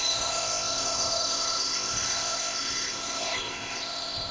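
Table saw running at full speed while a board is ripped through it with a push block, with a hiss of cutting on top of the motor's steady tone. A little past four seconds in the saw is switched off and its pitch falls as the blade spins down.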